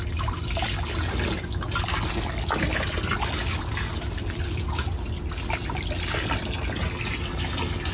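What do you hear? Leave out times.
A stream of water from a garden hose pouring steadily into a shallow inflatable paddling pool, with small splashes now and then.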